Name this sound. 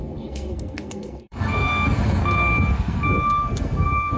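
backup alarm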